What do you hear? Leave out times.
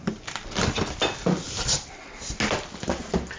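Large cardboard shipping box being opened by hand: scattered knocks, scrapes and rustles of flaps and packing.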